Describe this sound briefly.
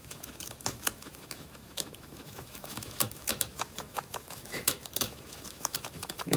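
Two guinea pigs chewing and tearing at a leafy green, an irregular stream of small crisp crunching clicks.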